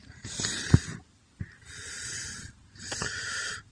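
A person breathing close to the microphone: three noisy breaths about a second apart, with a sharp click about a second in.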